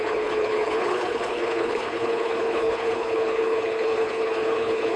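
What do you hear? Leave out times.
Electric stand mixer running on low with its paddle attachment, creaming butter as sugar is gradually added.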